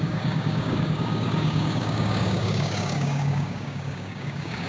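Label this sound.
train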